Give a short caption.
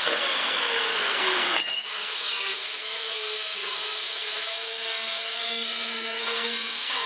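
DeWalt angle grinder with a thin cut-off disc cutting through a steel circular saw blade: a steady high motor whine with a harsh cutting hiss.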